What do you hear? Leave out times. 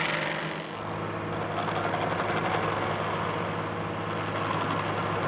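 John Deere 3320 compact tractor's three-cylinder diesel running steadily under PTO load, driving a Baumalight 1P24 stump grinder whose cutter wheel is chewing into a stump, with the gritty rasp of wood being ground.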